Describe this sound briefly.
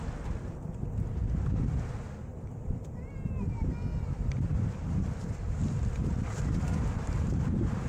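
Gusty wind rumbling hard on the microphone, with honey bees from a swarm buzzing around as they are shaken and gathered into a nuc box.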